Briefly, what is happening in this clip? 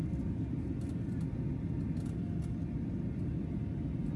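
Jet engine and airflow noise inside the cabin of a Thai Lion Air Boeing 737 climbing after takeoff: a loud, steady low roar.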